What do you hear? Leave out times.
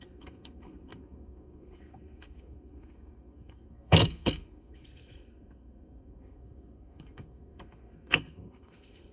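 Hands handling and seating an RV door latch's inside plate: scattered light clicks of metal and plastic parts.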